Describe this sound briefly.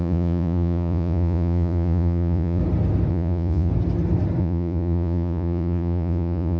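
Heavy truck cruising at a steady speed, its engine and tyre rumble heard from inside the cab as an even low drone with a constant hum.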